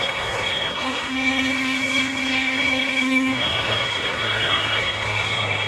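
Triton TRA001 plunge router switched on and running at a steady high whine as it cuts a groove along a wooden board.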